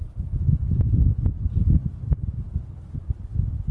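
Wind buffeting the microphone outdoors, a gusty low rumble that rises and falls, with three small sharp clicks in the first half.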